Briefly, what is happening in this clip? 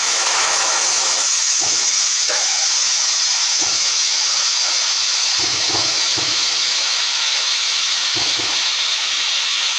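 Firework fountain spraying sparks with a steady hiss and a few small crackles.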